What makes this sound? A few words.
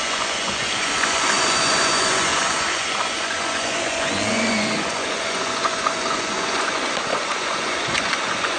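vacuum cleaner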